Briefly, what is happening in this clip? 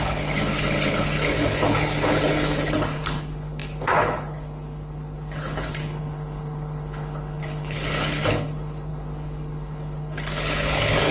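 Electric single-needle sewing machine stitching the facing onto a blouse's neckline in several short runs.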